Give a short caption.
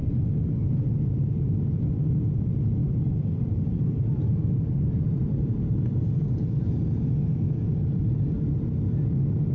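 Jet airliner cabin noise during the climb after take-off: the engines and air noise make a steady, even low rumble, with a faint steady hum above it.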